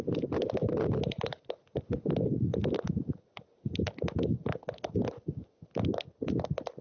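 Hail pelting down in a dense, irregular run of sharp ticks, with wind buffeting the microphone in gusts that drop away briefly a few times.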